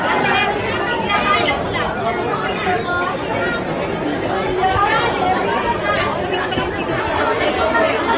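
Crowd chatter: many voices talking over one another at a steady level, with no single voice standing out.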